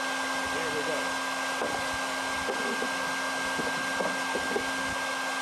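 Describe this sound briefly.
Shop vacuum of a bee-removal vacuum system running steadily, drawing bees through the suction hose into the catch box. It makes an even airflow hiss with a constant low hum and a high motor whine. A few light knocks sound over it.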